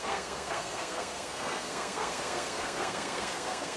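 Safari ride truck driving through a shallow river ford: a steady rush of water and tyre noise with the rumble and rattle of the truck body.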